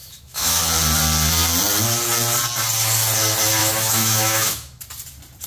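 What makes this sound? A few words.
multi-tool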